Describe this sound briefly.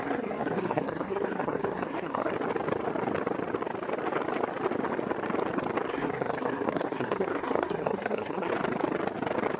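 Arno Silence Force 40 cm (VF40) fan running at maximum speed, a steady, even rush of air from its blades, strong enough to drive an anemometer to about 44 km/h.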